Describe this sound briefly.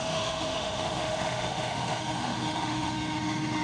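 Freight train of autorack cars rolling past, a continuous rumble of steel wheels on rail.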